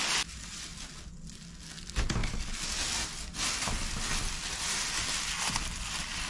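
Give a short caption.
Thin plastic carry bag crinkling and rustling as it is handled and pulled off two takeaway boxes, in continuous handling noise with short lulls.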